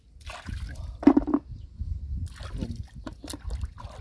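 Shallow muddy water sloshing and splashing in short irregular bursts, with drips; the loudest splash comes about a second in.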